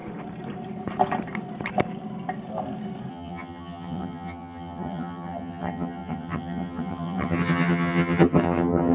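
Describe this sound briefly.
Water running from a kitchen tap into a stainless steel sink, close to the camera, with scattered sharp clicks of handling.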